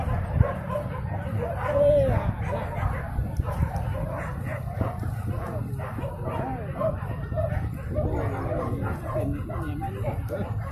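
Hunting dogs barking and yelping, several calls overlapping, mixed with people's voices.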